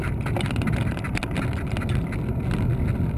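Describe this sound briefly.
Wind rushing over the microphone of a camera riding along a paved path, with a steady low rumble from the ride itself.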